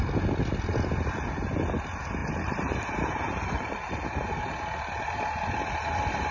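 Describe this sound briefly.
IFA W50 4x4 truck's four-cylinder diesel engine running as the truck drives through snow, growing louder as it approaches.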